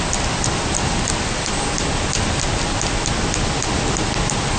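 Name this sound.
clicks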